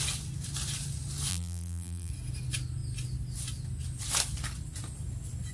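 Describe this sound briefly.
Irregular rustling and crackling of dry leaves and twigs as a man handles sticks and cuts vegetation in forest undergrowth, over a steady low rumble.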